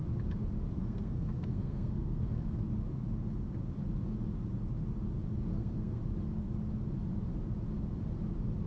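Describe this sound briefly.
Steady low rumble inside the cabin of a BMW 750d xDrive cruising at motorway speed: road, tyre and engine noise with no change in pace.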